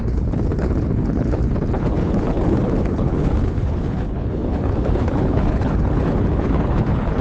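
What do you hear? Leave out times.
Freefall airstream blasting over a skydiver's camera microphone: loud, steady wind noise with no break.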